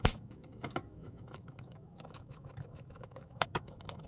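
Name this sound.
screwdriver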